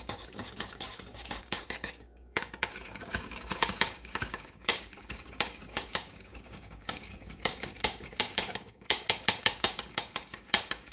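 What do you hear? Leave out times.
Small metal wire whisk beating egg batter in a ceramic bowl: quick, rhythmic clicking and scraping of the wires against the bowl.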